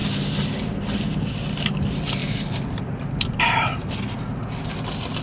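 A person chewing a burger and wiping his face with a paper napkin, soft rustling and small clicks of mouth and paper, with a brief hummed vocal sound a little before three and a half seconds in. A steady low hum sits under it all.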